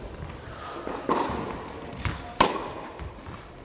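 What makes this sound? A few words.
tennis ball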